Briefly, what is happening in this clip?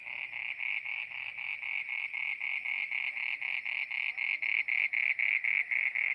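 A small animal calling from the ground: a loud, high, rapidly pulsing trill held at one pitch.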